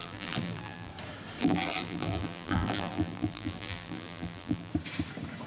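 Irregular soft knocks and clicks of a laptop and microphone being handled at a lectern, with one louder brief burst about one and a half seconds in.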